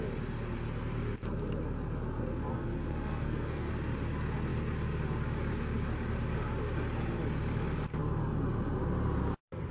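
John Deere 4044M compact tractor's diesel engine running steadily while it tows a utility trailer. The sound cuts out for an instant near the end.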